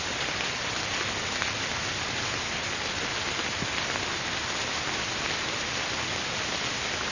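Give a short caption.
Steady rain falling and splashing on wet ground: an even hiss with a few sharper single drop hits scattered through.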